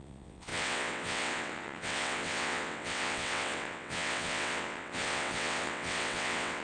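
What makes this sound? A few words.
submachine gun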